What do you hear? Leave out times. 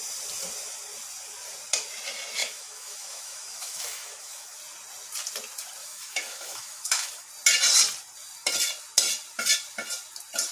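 Sautéed chicken pieces tipped from a pan into a metal pot of hot water.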